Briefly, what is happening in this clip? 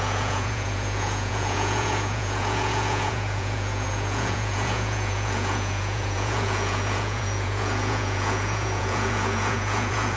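Diesel injection pump test bench running with an inline injection pump mounted on it, a steady deep hum.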